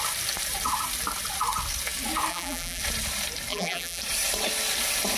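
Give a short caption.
Chopped onion and a bay leaf sizzling in hot refined vegetable oil in an aluminium kadai.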